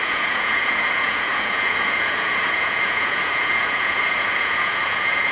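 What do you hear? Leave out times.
Constant machinery noise of a container ship's engine room.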